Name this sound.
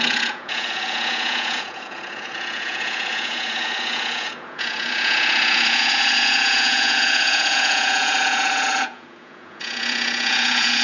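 power tool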